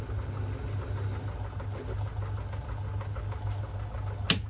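Myford ML7 lathe running with a steady low hum while a grooving tool chamfers a bolt head. Near the end a single sharp click, after which the running noise drops away.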